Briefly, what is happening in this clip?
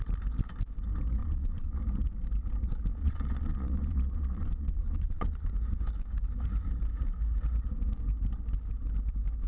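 Mountain bike ridden along a dirt singletrack: a steady deep wind rumble on the microphone, with tyre noise and frequent clicks and rattles from the bike over bumps in the trail.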